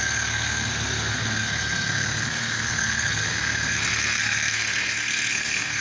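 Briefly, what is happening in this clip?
Ronix power tool with a blade running steadily, a high-pitched whine over a low motor hum.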